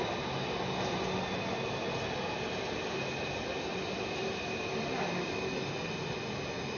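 Santiago Metro AS-02 train running past a station platform, heard from inside the car: a steady rushing noise with steady whining tones, and no change in loudness.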